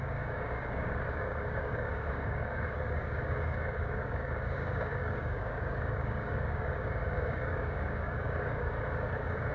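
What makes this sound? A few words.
ATV engine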